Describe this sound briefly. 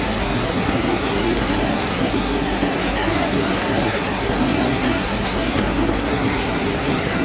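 Waterfall rushing: a steady, unbroken roar of falling water.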